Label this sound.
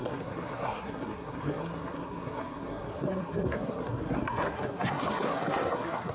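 ocean waves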